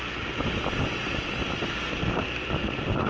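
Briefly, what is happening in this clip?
Wind rushing over the microphone together with the running engine and tyre noise of a large touring scooter under way.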